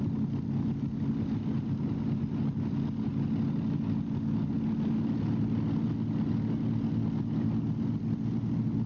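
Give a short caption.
Avro Lancaster's four-engine piston powerplant, Merlin V12s, running steadily at idle while the bomber stands on the ground. An even, low drone with no rise or fall in pitch.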